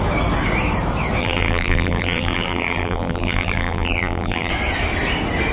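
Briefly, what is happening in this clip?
Many caged birds chirping at once, a busy din of short high chirps that overlap without pause, over a steady background hum.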